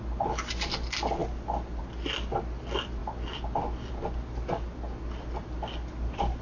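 Biting into and chewing a deep-fried crab rangoon: a string of irregular, crisp crunches from the fried wonton wrapper.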